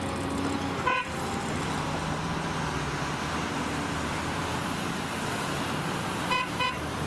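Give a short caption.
A Komatsu PC800LC excavator's diesel engine runs steadily under load.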